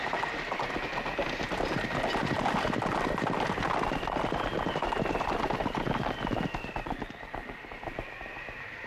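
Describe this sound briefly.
Storm wind howling, its whistle rising and falling continuously, with two long, louder rushes of noise from the gale.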